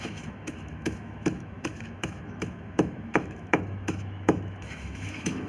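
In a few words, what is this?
pounding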